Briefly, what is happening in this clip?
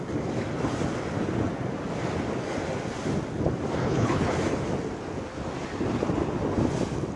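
Sea water rushing and splashing along the hull of a sailing yacht under sail, with wind buffeting the microphone.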